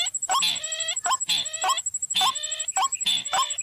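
Bird-lure recording of rails calling: white-breasted waterhen (ruak-ruak) and sintar ladang crake calls mixed together. Loud, harsh calls repeat about twice a second, each with a quick upward hook in pitch, over a faint steady high whine.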